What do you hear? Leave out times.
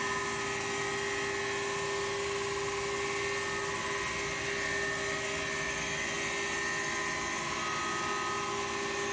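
Loud, steady machinery noise of a cruise ship's engine room: running engines, pumps and motors, heard as several steady hums and whines over a dense, even noise that does not change.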